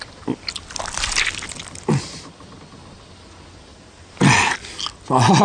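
Wet biting and chewing on a raw, bloody fish heart: several short, separate bites. Near the end a louder sound swells up quickly.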